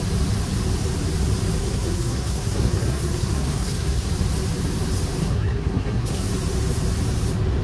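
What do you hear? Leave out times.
Continuous hiss of a compressed-air spray gun laying paint, over the steady low rumble and hum of the spray booth's ventilation.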